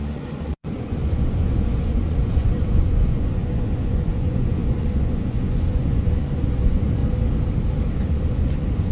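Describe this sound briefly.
Jet airliner cabin noise.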